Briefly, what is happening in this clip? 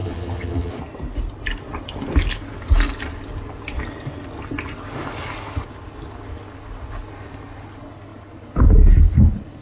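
Kitchen handling sounds: a couple of sharp clicks.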